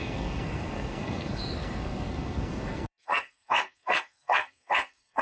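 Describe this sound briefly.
A spotted hyena call.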